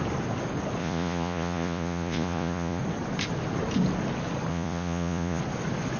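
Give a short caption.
Steady coastal wind and surf noise.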